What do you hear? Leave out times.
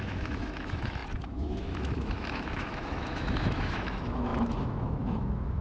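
Wind rushing over the microphone with tyre and traffic noise while riding a bicycle along a road. The wind thins briefly a couple of times.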